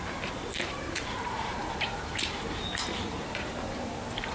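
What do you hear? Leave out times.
A person chewing mouthfuls of mutton curry and rice.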